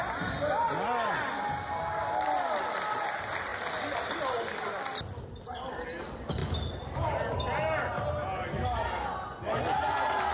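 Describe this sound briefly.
Live sound of a basketball game on a hardwood gym floor: sneakers squeaking in many short chirps and a ball bouncing, over spectators' voices.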